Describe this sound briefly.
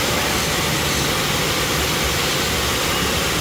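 Loud, steady rushing noise with no rhythm or pitch, holding level throughout.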